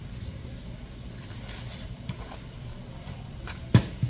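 Hands handling a plastic fashion doll and its dress: faint soft rustling, then a sharp tap about four seconds in and a lighter one just after.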